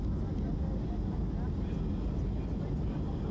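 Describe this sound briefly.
Steady low roar of a Boeing 757-200's engines and rushing air, heard from inside the passenger cabin during the descent to land.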